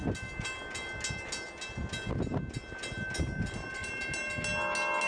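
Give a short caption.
An Amtrak train rushing past at speed.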